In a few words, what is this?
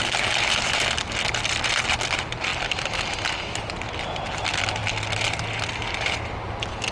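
chip bag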